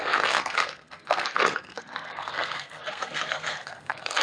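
Dry parboiled rice pouring from a plastic bag into a glass bowl: a grainy hiss of falling grains that comes in several surges, with the plastic bag crinkling in the hands.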